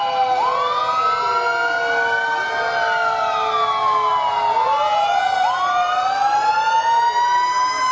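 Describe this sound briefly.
Several fire-engine sirens sounding at once as a column of fire trucks drives past.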